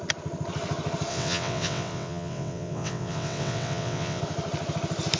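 A small engine idling with a steady, fast putter, and a few sharp clicks over it.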